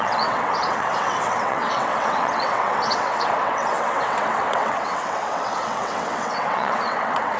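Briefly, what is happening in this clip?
Small birds chirping many times in short, high calls over a faint, steady outdoor rush.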